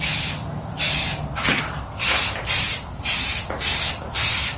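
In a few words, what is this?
spray can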